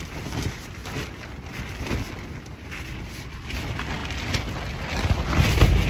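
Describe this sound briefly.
Strong wind gusting against a tent and shaking its fabric walls, with wind rumbling on the microphone.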